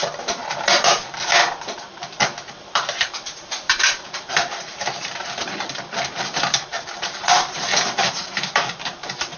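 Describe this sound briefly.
Plastic snap clips of a Samsung NP550 laptop's bottom cover clicking as the cover is pried loose by hand: irregular sharp clicks and light knocks, with several louder snaps.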